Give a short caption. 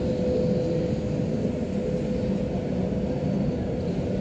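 Steady room ambience of a large mosque hall: a continuous low rumble with a constant mid-pitched hum, like ventilation machinery running.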